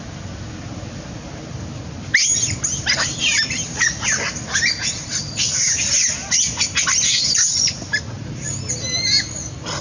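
Macaques screaming: a burst of shrill, high-pitched screams with quickly bending pitch starts about two and a half seconds in and lasts about five seconds, followed by a few shorter squeals near the end.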